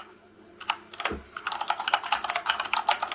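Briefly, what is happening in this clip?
Fast touch-typing on a hand-wired Dactyl Manuform split keyboard with silicone-lubed Gateron Brown tactile switches in a 3D-printed wood-filament case. A few isolated key presses come first.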